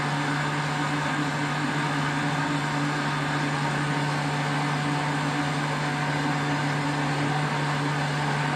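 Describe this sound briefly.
A steady, unchanging mechanical hum with a hiss over it.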